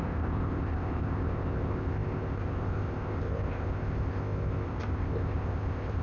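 Steady cabin noise inside an Airbus A320neo in flight: an even rush of engine and airflow noise with a deep rumble underneath.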